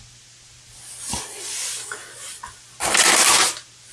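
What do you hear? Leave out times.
Rustling and scraping from hands handling a freshly unboxed potted plant, in short spells.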